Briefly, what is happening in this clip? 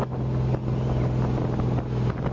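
Speedboat engine running steadily at speed, a loud low drone, over the rush of water churned up in its wake.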